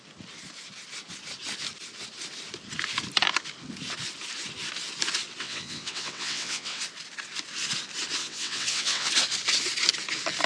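Paper towel rustling and crinkling as it is folded and rubbed over a carbon-fibre helmet shell, wiping the shell clean with alcohol. The sound is an irregular crackle with a few louder rubs.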